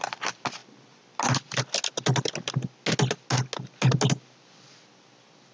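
Computer keyboard being typed on: a few keystrokes, then two quick runs of typing, stopping about four seconds in.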